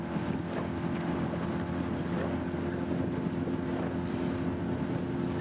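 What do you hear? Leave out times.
Steady hum of the camera launch's motor running alongside a rowing eight, with wind on the microphone and the rush and splash of water from the oars.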